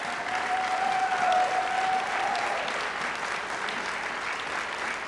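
Audience clapping steadily in a large hall, with one voice in the crowd holding a single long call through the first half.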